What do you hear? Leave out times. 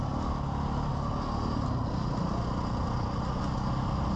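Motorcycle engine running steadily under way.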